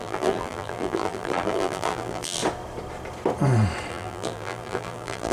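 Small screwdriver clicking and scraping against a relay's plastic cover while prying at the latch that holds it to the base, in scattered light taps with a short scrape about two and a half seconds in.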